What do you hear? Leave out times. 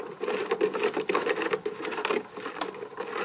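Irregular clicking, scraping and rubbing of plastic as a motor-protection filter pad is pushed into place behind the ribbed grille inside the plastic body of a Miele S224 vacuum cleaner.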